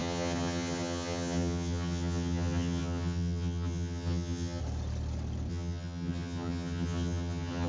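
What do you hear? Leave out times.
Škoda 440 Spartak's four-cylinder petrol engine pulling the car along, heard from inside the cabin.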